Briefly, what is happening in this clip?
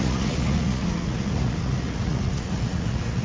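Car engine and road noise heard from inside the cabin while driving: a steady low drone.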